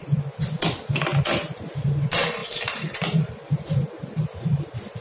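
Knitting needles clicking against each other as stitches are worked by hand, in a one-knit one-purl rib border. About half a dozen sharp, irregular clicks, loudest about two and a half seconds in, over a faint soft rustle of yarn and hands.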